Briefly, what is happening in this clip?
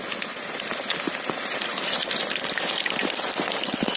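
Drumstick-leaf pakoda batter deep-frying in hot oil in a wide aluminium kadai: a dense sizzle with fine crackling.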